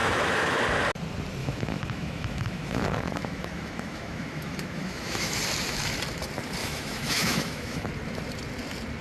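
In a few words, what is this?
stream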